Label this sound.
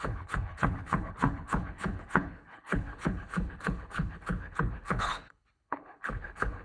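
knife chopping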